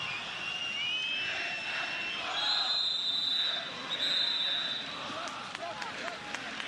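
Football stadium crowd noise with shrill whistling over it: wavering whistles at first, then two steadier, higher whistle blasts a little after the middle, and scattered shouts near the end.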